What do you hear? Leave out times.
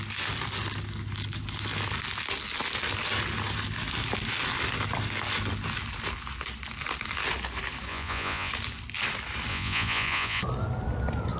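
Bubble wrap crinkling and rustling as it is handled and pulled off a small cardboard box, in irregular crackles.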